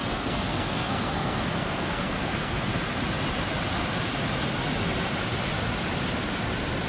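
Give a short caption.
Steady, loud rushing of the Youghiogheny River's falls and rapids: an even wash of water noise with no breaks.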